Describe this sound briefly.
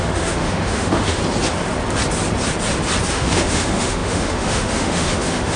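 A cloth rubbing over a balcony partition panel in repeated wiping strokes, with a few dull thumps now and then.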